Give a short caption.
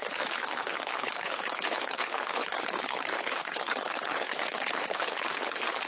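A crowd clapping together.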